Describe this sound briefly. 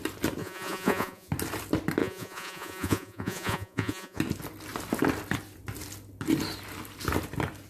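A spoon tossing sauce-coated fried chicken wings in a bowl, making irregular sticky clicks and squishes.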